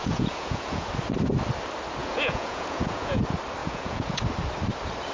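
Outdoor rustling with irregular low thumps, the strongest about a second in, and a single sharp click about four seconds in.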